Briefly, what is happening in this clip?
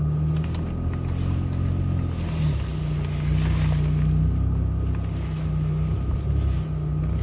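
Jeep Gladiator's engine droning at low trail speed, heard from inside the cab. It is steady and low, and its pitch shifts briefly with the throttle a few times.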